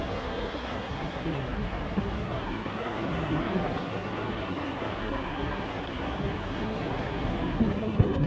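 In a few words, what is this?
rowboat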